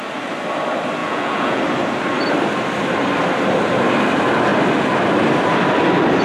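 Airbus A330 airliner's jet engines on the landing roll-out, heard from far off: a broad rushing noise that grows louder over several seconds and then drops off sharply near the end.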